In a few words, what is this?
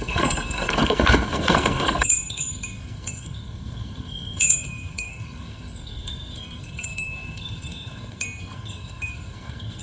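chimes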